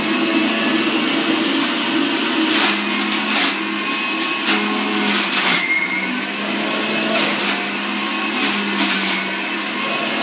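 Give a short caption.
Electric centrifugal juicer starting up.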